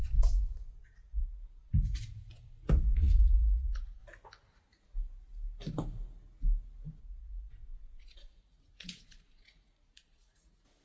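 Playing cards being handled on a playmat: scattered short clicks and rustles as cards are slid, picked up and set down, with a few soft thumps on the table.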